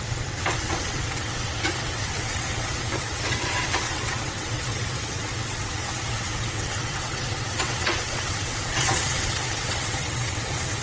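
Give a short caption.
Paneer, onion and capsicum sizzling in a metal pan as they are stirred, with a few sharp clicks and a steady low hum underneath.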